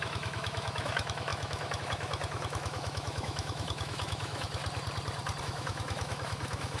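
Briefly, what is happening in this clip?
Single-cylinder diesel engine of a two-wheel walking tractor running steadily with a rapid, even chug while its cage wheels work a flooded rice paddy.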